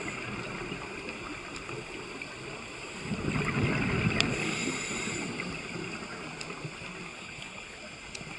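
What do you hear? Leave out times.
Scuba diver breathing through a regulator underwater.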